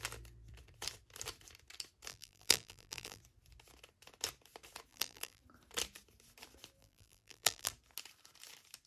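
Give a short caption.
Mirror cube being turned by hand: a run of irregular clicks and clacks as its layers are twisted, a few turns landing much louder than the rest.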